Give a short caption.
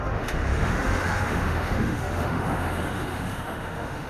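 A motor vehicle passing on the street.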